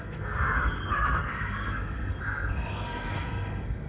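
A crow cawing, three or four caws in the first three seconds.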